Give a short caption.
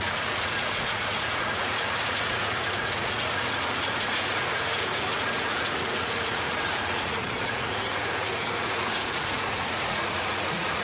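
Gold-mining trommel and sluice running: a steady mechanical rattle from the turning drum and its drive over a constant rush of water and gravel slurry.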